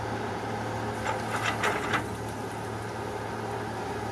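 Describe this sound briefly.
Hydraulic excavator's diesel engine running steadily, with scattered sharp cracks and snaps over it.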